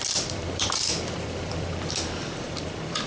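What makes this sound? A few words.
screwdriver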